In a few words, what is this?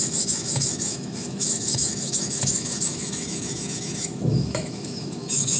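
knife sharpening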